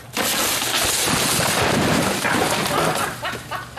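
Rotting dead tree trunk snapping and its top crashing down. A sudden loud crack and rush of breaking wood and branches starts about half a second in. It trails off into scattered cracks and knocks over the next three seconds.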